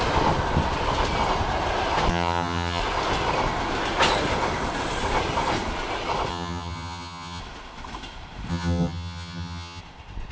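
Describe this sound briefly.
Passenger train hauled by an EP2K electric locomotive passing close by at speed.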